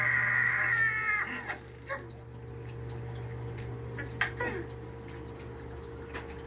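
A drawn-out high whining cry, about two seconds long at the start and falling slightly at its end, like an animal's call; afterwards only a few faint clicks over a steady low hum.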